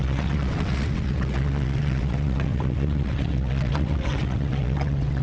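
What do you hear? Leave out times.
Wind buffeting the microphone and water washing along the hull of a small sailing dory under way, over a steady low engine hum.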